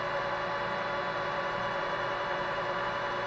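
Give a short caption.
Metal lathe running steadily while the tool, fed by hand, cuts a short taper in a steel shaft: a steady machine hum and whine of several tones. The cut goes with little chatter now that the tool is set up more rigidly.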